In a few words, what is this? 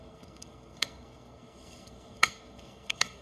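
spoon and bowl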